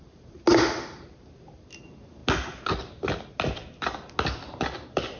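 Spoon knocking and tapping against a metal canning funnel on a glass mason jar, pushing sticky apple pie filling down into the jar: one sharp knock near the start, then a run of about ten quick taps, roughly three a second.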